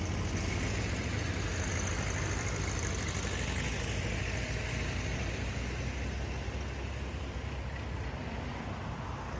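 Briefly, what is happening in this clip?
Vintage farm tractors, among them a grey Ferguson and a red Massey Ferguson, passing one after another in a procession, their engines running steadily. Their pitch sweeps as each machine goes by.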